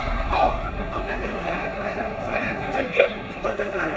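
Scattered, indistinct shouts and chatter from coaches and spectators in a large hall, none of it clear speech.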